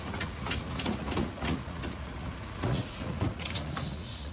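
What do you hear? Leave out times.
Recycling truck's engine running and its hydraulic tipper arm lifting and emptying a wheeled curbside cart into the hopper.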